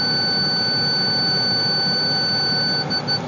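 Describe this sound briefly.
2011 Lincoln MKS parking-sensor chime sounding one long unbroken tone, the car's signal that it is very close to an obstacle while backing into the space.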